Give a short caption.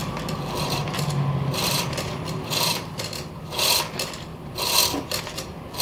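Mountain bike chain being scrubbed with a cloth soaked in vinegar and dish soap cleaning solution.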